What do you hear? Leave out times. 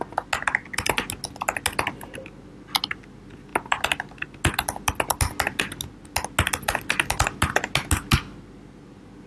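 Typing on a computer keyboard.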